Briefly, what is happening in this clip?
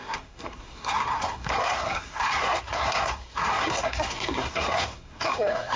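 Pillar drill press running and drilling into a workpiece clamped in a drill press vise: a steady motor hum with the noise of the bit cutting.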